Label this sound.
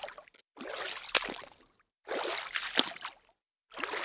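water splash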